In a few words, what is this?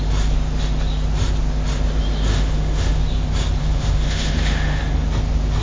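pencil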